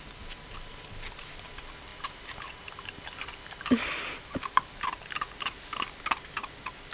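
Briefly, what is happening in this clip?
A dog eating dry kibble from its bowl: irregular crunching and chewing clicks.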